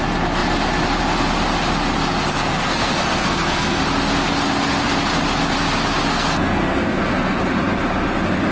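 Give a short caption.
Mitsubishi motor grader's diesel engine running steadily under load as it grades a dirt road, with a constant low hum.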